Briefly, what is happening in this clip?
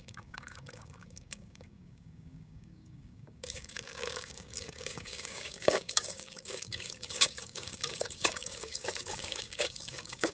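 A metal ladle stirs and scrapes sliced bamboo shoots and salt in a stainless steel pot, with irregular clinks of ladle on pot.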